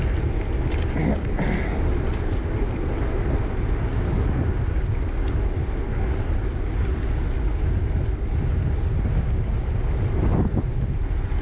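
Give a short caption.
Wind buffeting the microphone of a camera riding on a moving bicycle: a steady low rumble.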